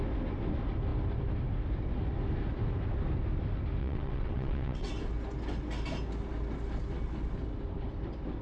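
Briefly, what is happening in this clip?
Pump station pumping out: a loud, constant mechanical drone with a steady hum, likened to really bad techno.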